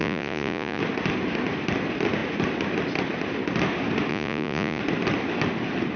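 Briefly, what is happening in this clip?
Fireworks display going off in a dense, continuous barrage: rapid crackles and pops with no let-up, from ground fountains and aerial shells.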